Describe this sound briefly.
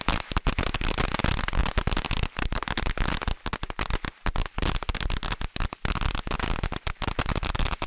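Klasek K500R firecracker carpet of 500 shots.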